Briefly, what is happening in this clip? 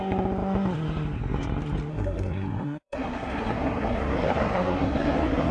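Ford Fiesta rally car passing at speed.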